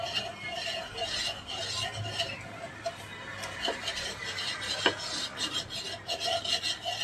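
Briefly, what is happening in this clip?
Wooden pestle grinding naphthalene mothball lumps into fine powder in a wooden mortar: an irregular gritty rubbing and scraping.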